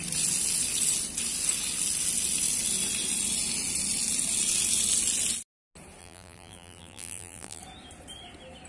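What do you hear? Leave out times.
Water gushing from an open outdoor tap and splashing onto a concrete floor, a steady hiss.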